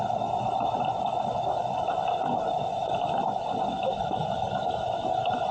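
Muffled underwater ambience picked up through a submerged action camera's body: a steady hum with many faint, scattered clicks and ticks.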